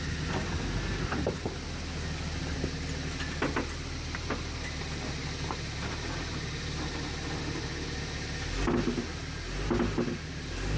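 Jeep Wrangler TJ's engine running low and steady as it crawls up a rock step, with sharp knocks and clunks as it works over the rock, the loudest about eight and a half seconds in and more in quick clusters near the end.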